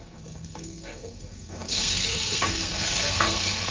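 Grated carrots sizzling as they are tipped into hot ghee in a black iron kadhai. The sizzle builds, then turns much louder about two seconds in as the bulk of the carrots drops in, with a few light clinks of the metal slotted spoon.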